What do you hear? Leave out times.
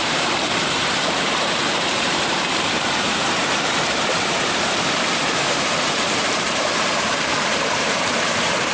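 Small creek water spilling over a low rock ledge in a little waterfall: a steady splashing rush.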